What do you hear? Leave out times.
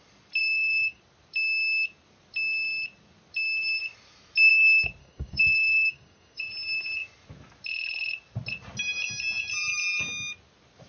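FPV quadcopter's lost-model beeper sounding after a crash.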